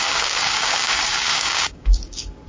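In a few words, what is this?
frying food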